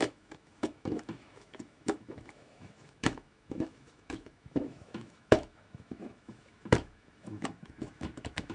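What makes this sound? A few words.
slime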